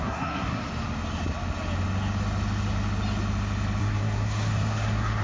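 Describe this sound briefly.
Fire engine's pump engine running steadily at high revs while it feeds the hose lines.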